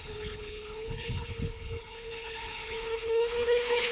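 Homemade 3D-printed bicopter's two electric motors and propellers whining steadily, the pitch rising slightly as the throttle comes up, with a swelling rush of prop wash near the end as it flies low and close. A few low rumbles come about a second in.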